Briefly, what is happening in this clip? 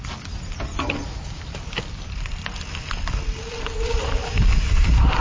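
Mountain bike rolling down a rough dirt trail, with scattered clicks and knocks from the bike jolting over the ground.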